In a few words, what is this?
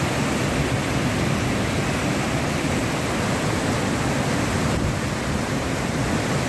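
river rapids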